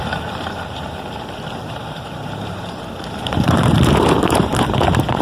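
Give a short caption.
HO-scale model train running along garden railway track: a steady motor hum and wheel noise.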